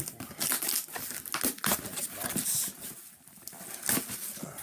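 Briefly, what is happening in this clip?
A cardboard delivery box and its packaging being torn open by hand: a run of sharp rips and crinkling.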